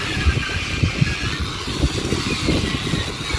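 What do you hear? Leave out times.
Hand-held electric grinder running against a steel ship's deck to take off rust, a high whine that wavers in pitch as the load changes.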